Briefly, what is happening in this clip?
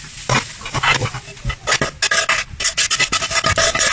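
Plastic spatula stirring and scraping vegetable fried rice in a hot pan.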